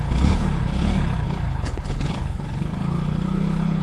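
Motorcycle engine running while the bike rides along, its pitch rising over the last second or so as it speeds up. A few short knocks sound about two seconds in.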